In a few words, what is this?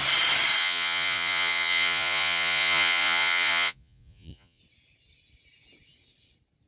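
belt grinder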